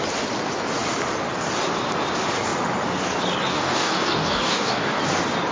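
Birds chirping over a steady outdoor hiss, with a quick run of short, high chirps about four seconds in.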